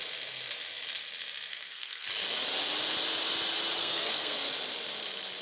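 Electric chainsaw motor running free with the guide bar and chain removed, a steady high-pitched rushing sound that gets louder about two seconds in.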